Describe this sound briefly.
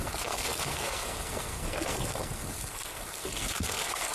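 Wind on the microphone over water lapping at a boat's side, with a few short splashes from a hooked sailfish swimming alongside.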